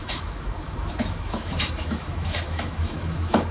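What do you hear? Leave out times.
A pigeon working a nesting twig in its beak on a window ledge: irregular light rustling and clicking.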